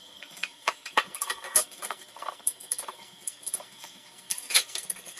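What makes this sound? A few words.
hand handling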